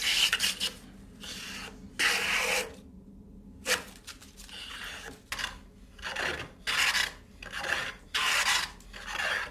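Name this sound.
hand plane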